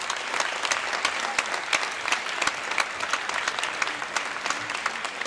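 Audience applauding, many hands clapping at once, easing off a little near the end.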